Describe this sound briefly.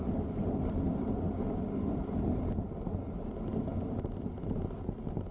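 Mountain bike ridden along a packed dirt trail: steady rumble of the tyres and the bike over the ground, with wind buffeting the microphone and scattered small rattles and knocks.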